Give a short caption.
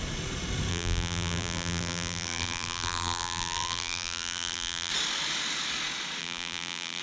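Traxxas Slash 4x4 RC truck on a 3S battery making a high-speed pass.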